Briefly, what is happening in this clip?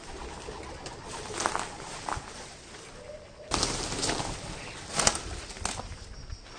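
Birds in a ruined building: a few brief wing flurries and a soft call among scattered light knocks and rustles.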